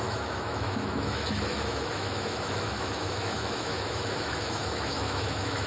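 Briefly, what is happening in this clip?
Steady rush of running water, holding an even level throughout.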